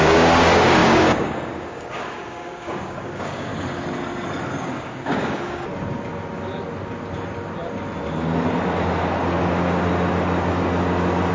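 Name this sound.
motor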